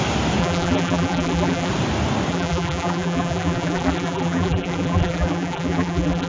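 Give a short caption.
Wind blowing through palm fronds: a steady, even rushing hiss.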